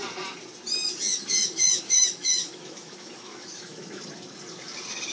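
A parrot gives a quick run of about six loud, harsh squawks about a second in, then a softer run of calls near the end.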